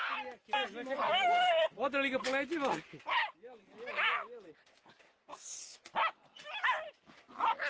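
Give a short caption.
Hunting dogs whining and yelping at a burrow holding their quarry: a string of short, high-pitched cries, each rising and falling, one after another.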